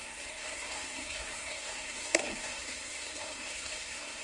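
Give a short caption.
Miyako electric hand mixer running at its lowest speed, its beaters churning cake batter in a metal bowl with a steady whir.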